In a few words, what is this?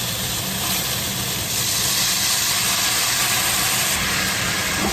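frying pan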